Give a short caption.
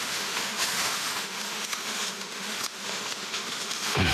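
Grass and dry leaves rustling and crackling as they are pushed aside by hand, with a faint steady insect buzz underneath.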